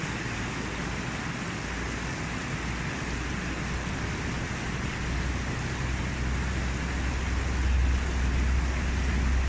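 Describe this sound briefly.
Mountain stream rushing over rocks in a steady, even rush.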